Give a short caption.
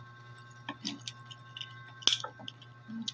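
Steamed mussels being picked apart by hand: a few sharp clicks of the shells knocking together, with soft wet squishes as the meat is pulled free. A steady low hum runs underneath.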